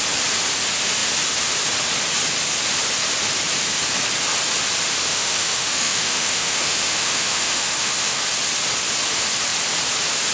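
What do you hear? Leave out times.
Waterfall cascading over boulders: a steady, unbroken rush of water, loudest in its high hiss.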